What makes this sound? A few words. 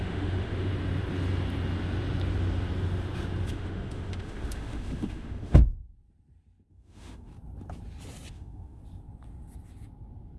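car door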